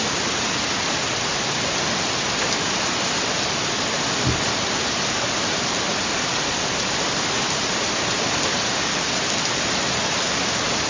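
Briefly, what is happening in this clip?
Hard rain falling in a steady, even hiss.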